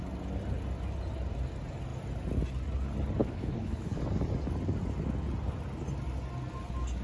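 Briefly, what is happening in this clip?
City street traffic: an even low rumble.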